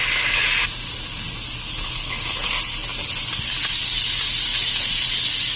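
Hot oil in a stainless steel wok sizzling as minced garlic is dropped into it. The sizzle dies down about half a second in, then swells again with crackling from about three and a half seconds in.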